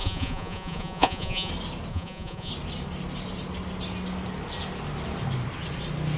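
Birds chirping in short high calls in the background, with a single sharp click about half a second in.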